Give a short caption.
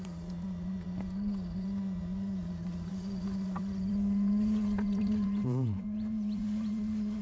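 Electric fish shocker humming steadily, a loud buzzing drone that holds one pitch, while its electrode pole is worked through the water.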